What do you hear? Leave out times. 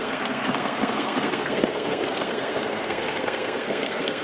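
Bachmann Class 56XX OO gauge model tank locomotive running on model railway track: its small electric motor whirs while the wheels make a fine rapid clicking over rail joints and points. The level swells and fades gently.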